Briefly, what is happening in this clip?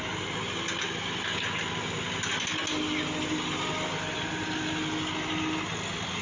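Case 851EX backhoe loader's diesel engine running steadily while the backhoe digs, with a whine that rises in and drops out several times as the arm works. A few short knocks are heard as the bucket handles earth.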